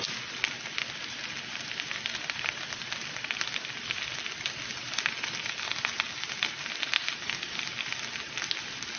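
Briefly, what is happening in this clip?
Shredded raw potato frying in hot fat in a nonstick pan.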